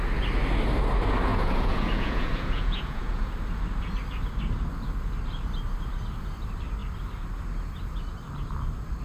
birds call, Dog sounds, Traffic sound